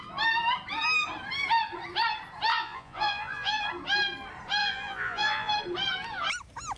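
A puppy yelping and whining over and over, about two high cries a second, with a few longer gliding whines near the end.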